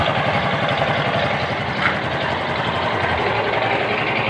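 Motorcycle engine idling steadily with an even, fast pulse. A single short click comes about one and a half seconds in.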